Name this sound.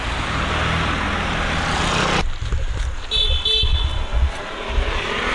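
car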